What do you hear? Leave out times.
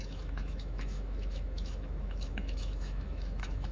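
Puppy nibbling at a watermelon slice: scattered small wet clicks and smacks of its mouth on the fruit, over a steady low hum.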